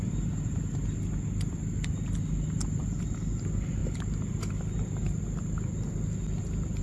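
A steady low rumble, with sharp clicks scattered through it that fit a macaque biting and chewing mangosteen rind close to the microphone.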